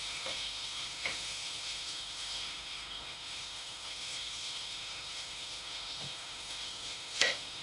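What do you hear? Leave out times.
Chicken pieces sizzling in a frying pan on a gas burner while a wooden spoon stirs them, with scattered light scrapes and knocks of the spoon against the pan.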